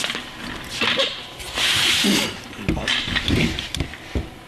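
Handling noise from a handheld camera being moved: irregular knocks, rubs and rustles, with a longer scuffing swell in the middle.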